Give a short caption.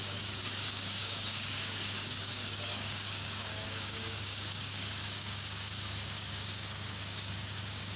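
Melted cheese sauce sizzling on a hot sizzler plate, a steady hiss over a steady low hum.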